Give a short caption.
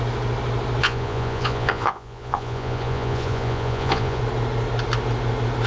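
Scattered small clicks and taps of a hand screwdriver and fingers on the plastic body of a spinning reel as its side-plate screws are driven in, over a steady low hum.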